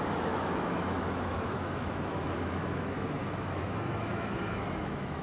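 Road traffic: a loud, steady rumble of passing cars and buses, with a low engine hum underneath.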